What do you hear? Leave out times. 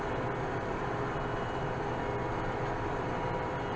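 Kubota M7060 tractor's four-cylinder diesel engine running steadily under way, heard from inside the cab as an even drone.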